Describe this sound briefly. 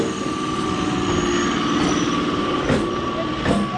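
Electric multiple-unit local train running past at close range.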